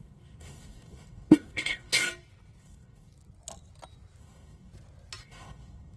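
Metal utensils and cookware clinking: a quick cluster of sharp clinks that ring briefly, about one to two seconds in, then a few lighter clicks later as noodles in a steaming wok are handled with metal tongs.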